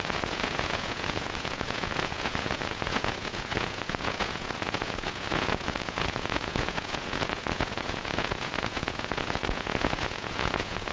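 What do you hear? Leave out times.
Steady hiss with scattered clicks and pops, a few of them sharper and louder: background noise of a silent archive film with no recorded sound.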